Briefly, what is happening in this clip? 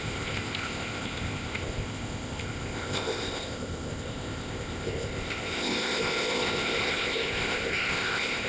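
Small waves washing in over a rocky shoreline.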